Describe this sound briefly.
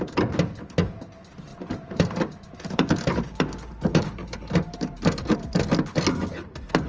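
Socket ratchet on an extension clicking in quick runs with short pauses, backing out bumper bolts.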